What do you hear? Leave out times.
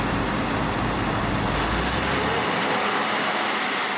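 Construction-site machinery: a low diesel-engine rumble under a steady wash of site and traffic noise.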